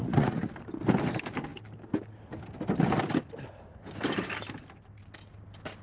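Junk being dug out and shifted in a trash pile: a run of clattering knocks and cracks, with several longer crunching bursts.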